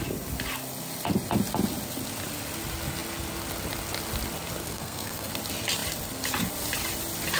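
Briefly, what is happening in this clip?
Egg fried rice sizzling in a large wok while a metal spatula keeps scraping and turning it, with frequent irregular clanks of the spatula against the wok. The rice is being stir-fried until the grains are loose and separate.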